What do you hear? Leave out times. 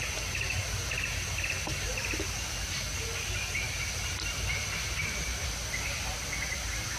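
Forest insects: a steady high-pitched insect drone with short chirping trills repeating again and again, over a low rumble, with a few sharp clicks scattered through.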